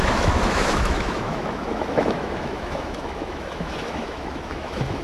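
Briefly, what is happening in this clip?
Small waves washing and splashing against shoreline rocks.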